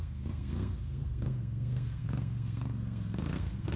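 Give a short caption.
ATV engine revving up and down under load as the quad works through a rocky, muddy stream bed, with frequent clattering and scraping of tyres and chassis over stones.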